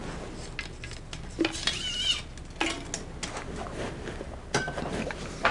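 Small metallic clicks and ticks of a steel brake cable and its housing being handled and fed through a slotted cable stop on a bicycle frame, with a short scraping slide about one and a half seconds in.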